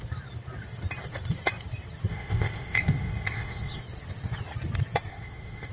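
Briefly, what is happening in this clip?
Scattered light clicks and taps of a turning stick against a cast-iron paniyaram pan as the paniyarams are flipped, over faint low background noise.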